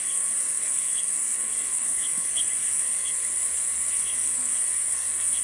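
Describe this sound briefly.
Steady high-pitched insect chorus.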